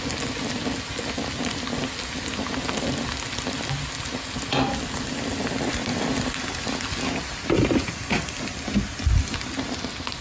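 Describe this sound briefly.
Desi ghee sizzling steadily in a frying pan as cumin seeds and whole round chillies fry for a tadka (tempering), with a few short sharp clicks scattered through it.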